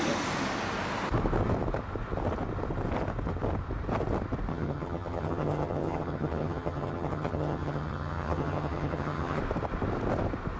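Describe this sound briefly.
Car on the move: steady road and engine noise, with gusts of wind on the microphone.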